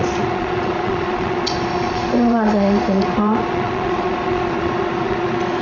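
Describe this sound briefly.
Cooking utensil sounds: a few sharp clinks and knocks of a metal spatula and knife against a frying pan and cutting board.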